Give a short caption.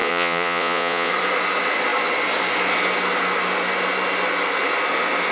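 Steady electric hum of a sewing machine's motor running.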